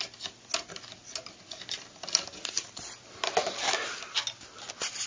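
Irregular small clicks and taps of fingers working the film-loading cover off a Sankyo 2000H projector, with a brief scrape in the middle.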